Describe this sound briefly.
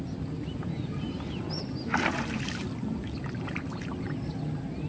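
River water splashing and sloshing as a fisherman moves about neck-deep in the water beside a wooden boat.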